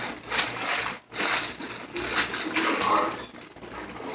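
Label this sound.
fabric rustling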